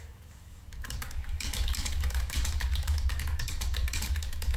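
Typing on a computer keyboard: a quick run of key clicks that starts about a second in, over a steady low hum.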